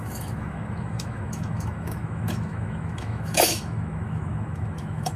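Small garden items clicking and knocking against each other and the sides of a plastic storage tote as they are handled, with one louder knock about three and a half seconds in, over a steady low hum.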